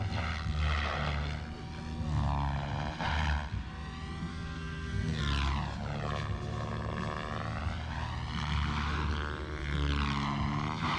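SAB Kraken 580 electric radio-controlled helicopter in flight, its rotor and motor whine rising and falling in pitch as it sweeps past and manoeuvres.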